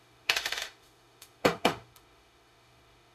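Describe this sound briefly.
Small hard objects clicking and knocking on a tabletop as a glue container is picked up and handled.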